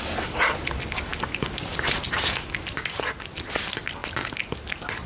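Cat eating soup with sausage from a small ceramic bowl: a quick, irregular run of wet chewing and lapping clicks.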